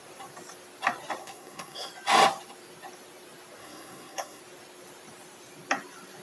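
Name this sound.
circuit board handling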